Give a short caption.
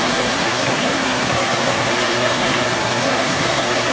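Steady hiss of a lampworking bench torch flame fed by an oxygen concentrator, with a low steady hum under it.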